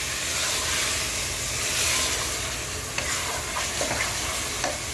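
Beef pieces with tomatoes and spices sizzling in hot oil in an open pressure cooker as a wooden spoon stirs them, with a few light knocks of the spoon against the pot. The meat is being fried (bhuna) in its masala.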